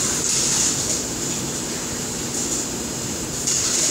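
A fingertip swiping across a tablet's glass screen: a few soft, brief swishes over a faint steady hum.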